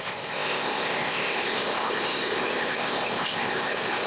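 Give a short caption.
Covered hopper cars of a long freight train rolling past: a steady rush of steel wheels on rail, with brief faint wheel squeals a few times.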